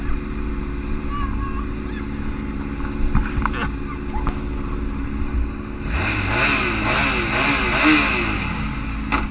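Motorcycle engine idling steadily, then from about five and a half seconds in revving up and down as the bike pulls away, with wind hiss on the microphone.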